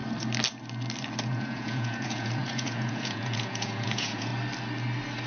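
Packaging being handled and torn open, with irregular crinkling, rustling and clicks and one sharper snap about half a second in, over a steady low hum.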